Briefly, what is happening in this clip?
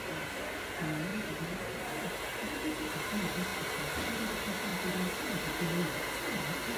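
Hand-held hair dryer running steadily, blowing over a client's hair during a blow-dry.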